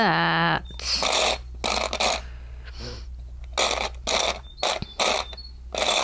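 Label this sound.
LEGO bricks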